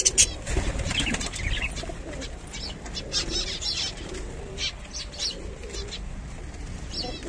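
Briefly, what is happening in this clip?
A mixed loft of pigeons and small cage birds: wings flapping in short bursts, scattered high chirps from the finches and budgies, and faint low pigeon coos.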